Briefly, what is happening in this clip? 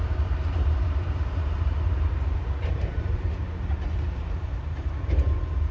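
Diesel-electric freight locomotives rolling slowly past, their engines making a steady deep rumble. A few clanks and a faint high squeal come now and then.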